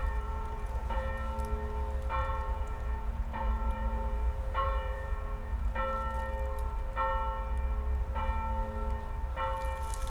Soundscapes > Urban
Nothing. Evening and silence in the cemetery.
A moment of reflection at the cemetery and remembrance of those who have passed away Tascam DR680 Mk2 and two Audio-Technica U851 #0:00 - Church bells #0:50 - Silent